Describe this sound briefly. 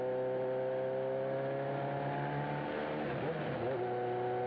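Motorcycle engine under way, heard from the bike itself while riding.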